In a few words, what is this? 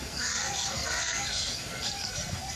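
crow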